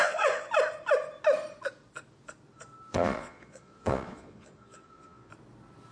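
A woman crying in short sobs, each falling in pitch, for about two seconds. Then two loud thumps about a second apart.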